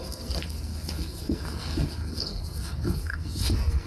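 Puppy making short, soft sounds in scattered bursts while play-biting on its back, the loudest near the end, over a steady low rumble.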